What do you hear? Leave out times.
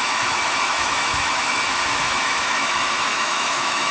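Handheld Revlon hair dryer switched on and running steadily, blowing hot air to melt crayon wax.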